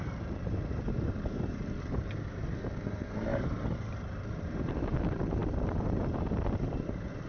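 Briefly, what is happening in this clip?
A small fishing boat's engine running steadily under way, mixed with the wash of waves against the hull and wind.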